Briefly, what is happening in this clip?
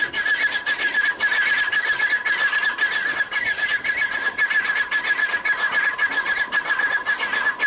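Narrow-gauge 2-6-2T steam tank locomotive working hard up a steep climb, heard from a coach behind it, with a steady high-pitched squeal over continuous rushing, clattering noise.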